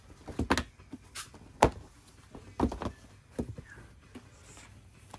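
A run of sharp knocks and thumps, one every second or so, the loudest a little over one and a half seconds in, as bolts of fabric are handled and set down on a shop counter.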